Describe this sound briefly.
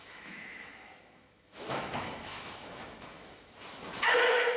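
Karateka performing a kata: sharp snaps of the gi and sounds of movement with each technique.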